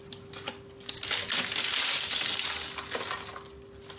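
Crisp deep-fried dough sheets (trid for Moroccan filaliya) being broken and crumbled by hand. A crackling crunch runs from about one to three seconds in, with a few light cracks before and after. The sound shows the sheets are fried crisp and light.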